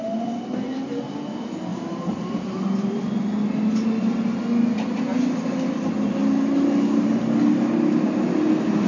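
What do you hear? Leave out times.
Electric tram accelerating, heard from inside.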